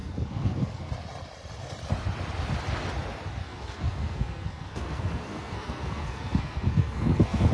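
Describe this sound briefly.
Small Gulf of Mexico waves breaking and washing up the beach, with wind gusting across the phone's microphone.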